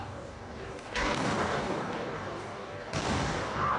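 Cylinder firework shells going off: two loud booms about two seconds apart, each echoing away slowly.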